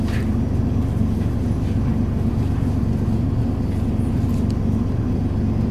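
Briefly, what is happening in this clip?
Mitsubishi Fuso Aero Star KL-MP37JK city bus engine idling steadily with the bus stationary, heard from inside the passenger cabin, with a few faint clicks.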